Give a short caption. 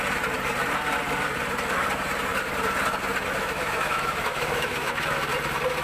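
A small engine running steadily at a constant speed, a continuous mechanical drone with no change in pace.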